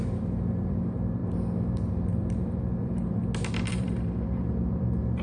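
Small plastic Lego pieces clicking and clattering as they are handled, with a quick run of clicks a little past the middle, over a steady low hum.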